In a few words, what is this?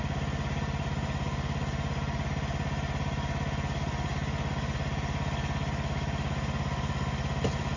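sawmill engine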